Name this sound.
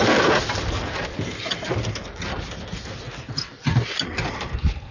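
golf cart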